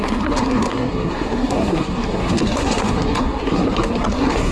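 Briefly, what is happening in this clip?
Santa Cruz Hightower LT mountain bike riding a dirt singletrack: a steady rush of tyres rolling over dirt and leaves, with frequent small knocks and rattles from the bike over bumps and roots.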